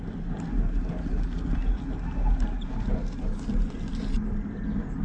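A steady, loud, low mechanical rumble of a running vehicle or machine that cuts off abruptly near the end.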